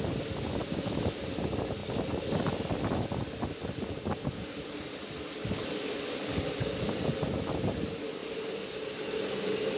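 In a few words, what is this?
frying fish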